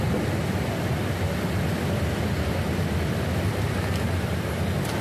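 Steady, loud low rumble of outdoor background noise, with a couple of faint ticks near the end.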